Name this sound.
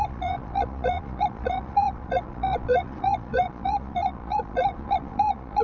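metal detector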